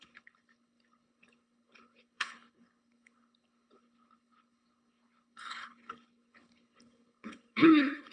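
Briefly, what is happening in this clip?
Eating at a table: a spoon and other utensils clink and scrape against plates and a stainless steel pot at irregular intervals, with chewing, over a faint steady hum.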